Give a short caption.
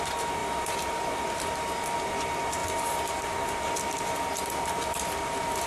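Hands pressing and smoothing glued paper pieces onto a collage page, giving soft rustles and a few light clicks over a steady faint hiss with a thin high whine.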